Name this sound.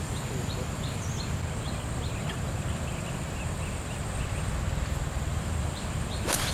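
golf club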